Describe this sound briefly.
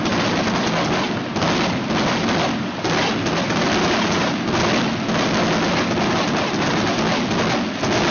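Fireworks going off in a dense, unbroken barrage of bangs and crackle, very loud throughout.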